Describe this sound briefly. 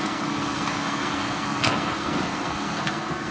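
Hydraulic excavator's diesel engine running steadily under load while the machine pushes itself along with its boom and bucket to climb onto a truck. The engine tone dips and rises a little as the hydraulics work.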